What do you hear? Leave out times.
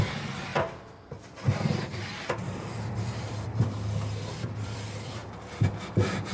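A small grill brush scrubbing along the grooves of aluminum GrillGrates panels.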